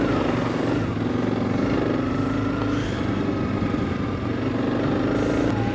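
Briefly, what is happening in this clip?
Motorcycle engine running steadily under way.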